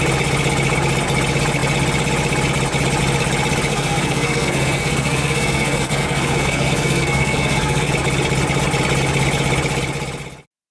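Yamaha XS650 Special's air-cooled parallel-twin engine idling steadily through its exhaust, cutting off suddenly near the end.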